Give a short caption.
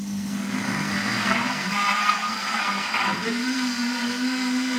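McLipha high-speed cold-and-heat vacuum blender motor running under load, chopping chunks of broccoli, tomato and carrot in liquid.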